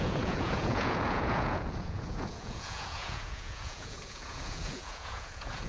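Wind buffeting a skier's action-camera microphone at speed, with skis hissing and scraping over packed snow through the turns. Loudest about a second in, easing off in the second half.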